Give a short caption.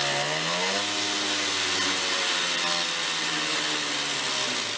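The engine of a 1969 Benelli Buzzer 65cc mini bike, running and revved up and down with the throttle about half a dozen times.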